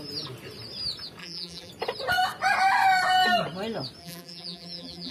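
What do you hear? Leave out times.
Chickens.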